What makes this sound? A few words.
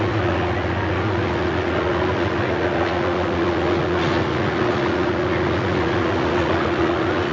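machine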